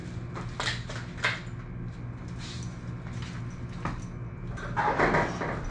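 Fishing rods handled and pushed into PVC pipe-coupler holders on a garage door: a few sharp knocks early, then a louder scraping rattle about four and a half seconds in as a rod is slid into the holders. A steady low hum underneath.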